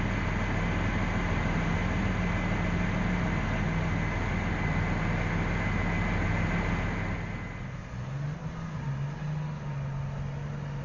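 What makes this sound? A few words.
haul truck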